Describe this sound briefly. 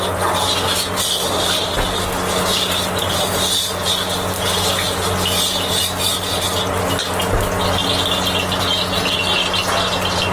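Vegetables stir-frying in hot oil in a wok: a steady sizzle with the metal ladle scraping and clinking against the pan, over a low steady hum.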